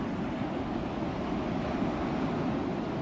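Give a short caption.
Wind buffeting the microphone over a steady rush of open sea.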